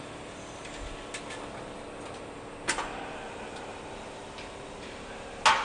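Two sharp metallic knocks, about two and a half seconds in and a louder one near the end, each ringing on briefly: tools striking the aluminium airframe and its steel jig. A steady workshop hum runs underneath.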